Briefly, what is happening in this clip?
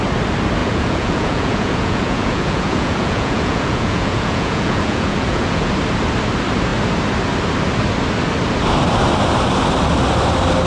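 Steady rush of a creek in flood at a waterfall, swollen by snowmelt and heavy rain.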